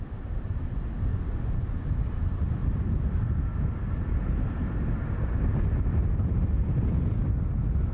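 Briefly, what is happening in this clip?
Electric tram pulling away.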